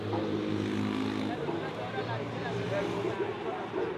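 Street traffic: a motor vehicle's engine running by, loudest in the first second and a half, with people talking in the background.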